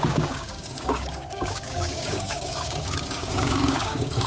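Water running from a garden hose, splashing and trickling into a tub of water as dogs are hosed down.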